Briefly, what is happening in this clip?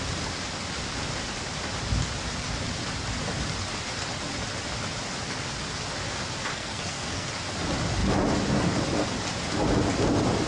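Thunderstorm.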